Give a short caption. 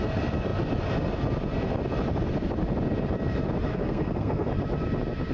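Airbus A320neo's turbofan engines running at low taxi power, a steady rushing noise with a faint high whine.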